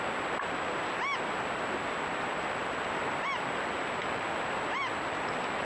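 A bird calling three short notes, each rising then falling in pitch, about two seconds and then a second and a half apart, over a faint steady hiss.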